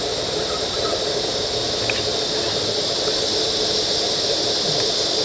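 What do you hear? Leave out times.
Steady high-pitched chorus of insects. A few short calls stand out above it.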